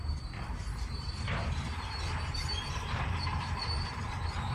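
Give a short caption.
Crawler bulldozer at work: its diesel engine running steadily under a high squealing and clanking of its steel tracks, with several sharp knocks along the way.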